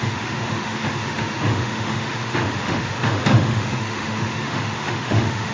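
Steady low background hum, with a few faint ticks and rustles from fingers working thin monofilament fishing line through a hook eye.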